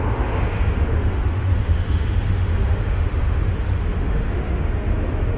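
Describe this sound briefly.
Jet engines of an Airbus A330-200.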